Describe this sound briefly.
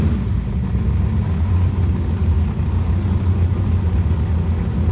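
Drag race car engines idling loudly and lumpily at the starting line.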